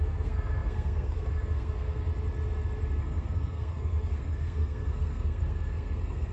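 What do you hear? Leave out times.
Diesel-electric locomotive engines running: a steady low rumble.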